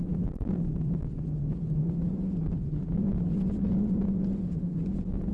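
A low humming drone that steps back and forth between two close pitches about once a second, over a steady low rumble.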